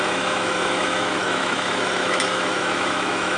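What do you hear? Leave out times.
Electric pasta machine switched on.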